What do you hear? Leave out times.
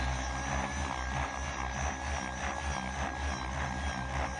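Two-stroke glow (nitro) engine of an RC helicopter, an O.S. 55 HZ with a tuned pipe, running at high revs with a steady pitch as the helicopter flies.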